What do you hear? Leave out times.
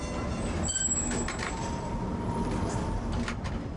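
Electric street tram running on street track, a steady rumble with its steel wheels squealing high in two stretches on a curve, and a few sharp knocks from the wheels over the rails.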